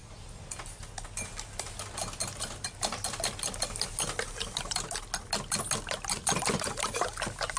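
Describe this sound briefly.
Metal spoon beating raw eggs in a ceramic bowl.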